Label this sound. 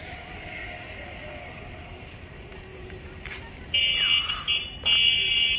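vehicle horn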